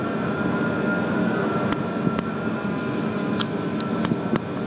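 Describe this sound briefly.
Steady city background din, a low hum of traffic and machinery, with a faint steady whine and a few sharp clicks scattered through it.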